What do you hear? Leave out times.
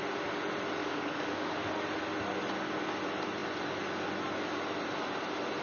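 Steady mechanical hum with a constant low drone, like running air-handling or ventilation machinery.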